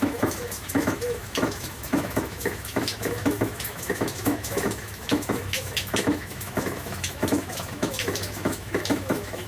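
Rain falling, its drops splashing close by on wet ground, puddles and the patio as a dense, uneven run of separate sharp ticks over a steady hiss.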